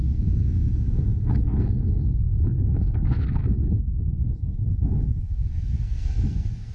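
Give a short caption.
Wind buffeting the microphone: a loud, gusty low rumble throughout, with faint voices in the background.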